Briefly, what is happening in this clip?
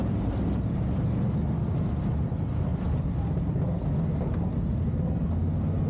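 Side-by-side UTV engine running steadily as the machine drives along a trail: a loud, low drone whose pitch shifts a little now and then.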